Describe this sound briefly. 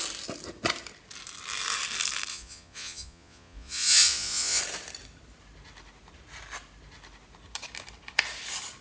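Glossy slime being peeled out of plastic containers and worked by hand.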